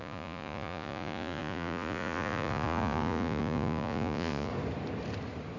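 A vehicle passing by: a rushing noise that swells to a peak about three seconds in and then fades away.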